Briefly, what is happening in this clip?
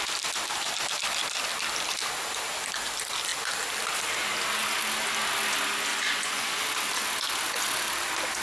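Small dog eating dry kibble from a plastic bowl.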